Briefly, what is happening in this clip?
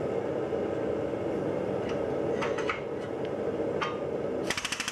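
Air-over-hydraulic shop press pump chattering in a rapid, even pulse as it drives the ram down to flatten hot steel strips.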